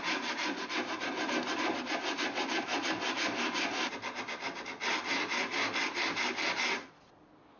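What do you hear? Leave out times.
Plywood being hand-sanded with a sheet of sandpaper.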